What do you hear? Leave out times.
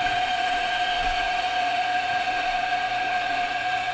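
Turin 64SD single-dose espresso grinder's motor running and its 64 mm burrs grinding coffee beans, a steady whine over a gritty grinding noise.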